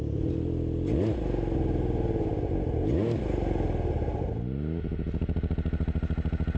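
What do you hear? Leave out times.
Ski-Doo Mach Z snowmobile's turbocharged 900 ACE Turbo R four-stroke engine revving.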